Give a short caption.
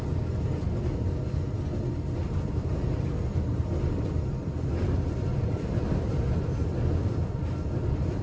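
ALCO RS-1 diesel locomotive's six-cylinder turbocharged engine running steadily, heard from inside the cab as the locomotive rolls along.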